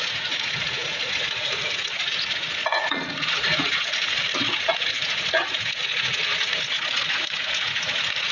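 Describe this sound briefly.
Cut okra sizzling in a steel pan while a spatula stirs it, clinking and scraping against the metal.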